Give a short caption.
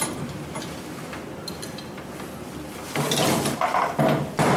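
Metal parts of an oil burner's nozzle assembly clinking and knocking against the burner body as they are handled. The sound comes in about five short bursts of clatter.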